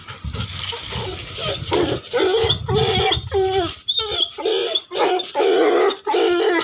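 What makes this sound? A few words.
dog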